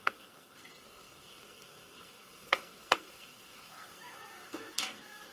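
Spatula clacking against an electric griddle: a light tap, then two sharp taps close together about halfway through, and another clack near the end.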